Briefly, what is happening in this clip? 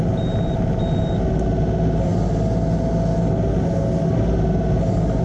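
Yanmar mini excavator's diesel engine running steadily at working revs.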